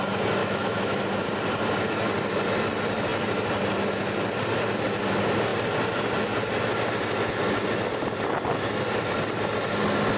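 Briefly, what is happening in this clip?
Steady drone of a light propeller aeroplane's engine and propeller in cruise, heard from inside the cabin, with a low steady hum under a rushing noise.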